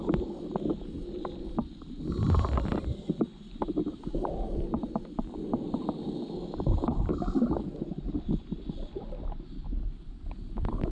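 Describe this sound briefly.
Muffled underwater water noise picked up by a submerged camera: irregular low rumbling surges and gurgles of water moving around the camera, with scattered sharp clicks and knocks.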